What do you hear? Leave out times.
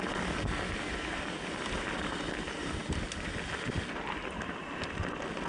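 Wind rushing over an action camera's microphone during a fast mountain bike descent, with the tyres rolling and the bike clattering over a rough dirt trail. Frequent sharp knocks come from bumps and rocks.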